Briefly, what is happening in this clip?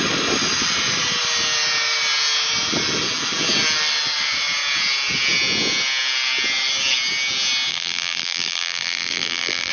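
Angle grinder with an abrasive cut-off wheel cutting corrugated galvanized steel roofing panels: a loud, steady, high-pitched screech of the disc in the metal over the motor's whine.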